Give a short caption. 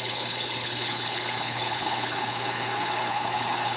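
Wood lathe motor running with a steady hum while a skew chisel cuts a spinning walnut spindle.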